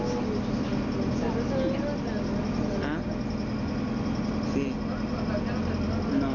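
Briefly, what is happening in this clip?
Diesel engine of an airport apron shuttle bus running steadily as the bus drives across the ramp, with passengers' voices talking over it.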